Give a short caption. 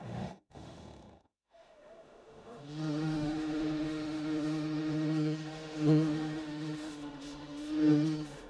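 Tiger growling: a long, low, buzzing rumble in several stretches, after a few short, sharp sounds earlier on.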